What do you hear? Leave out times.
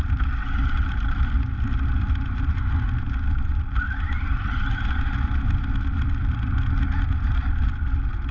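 An RC car driving on pavement, heard from a camera on the car itself: a steady rumble from the tyres and drivetrain under a constant mid-pitched hum. A whine rises in pitch a few times as the car speeds up.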